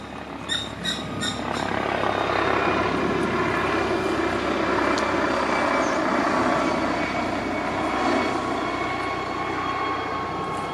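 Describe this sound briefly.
A passing engine-driven vehicle.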